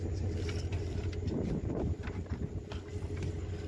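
A large eel writhing in a plastic bucket of water as hands work it in, with a wet scuffle about one and a half seconds in. A steady low motor hum runs underneath.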